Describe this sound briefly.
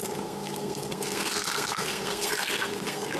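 Milk being poured into a bowl of dry waffle-shaped cereal squares, splashing onto them.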